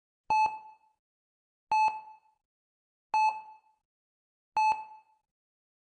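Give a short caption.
Heart rate monitor beeping steadily.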